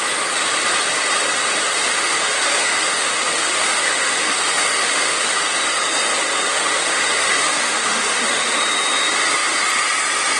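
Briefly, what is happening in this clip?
Jet aircraft noise in flight.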